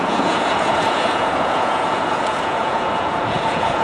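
Class 66 diesel-electric locomotive (EMD two-stroke V12) running steadily as it hauls a loaded scrap train of box wagons along the track, a steady drone with a faint steady whine over it.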